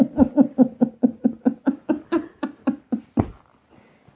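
A woman's long run of laughter: quick, even "ha" pulses about six a second that fade away and stop about three and a half seconds in.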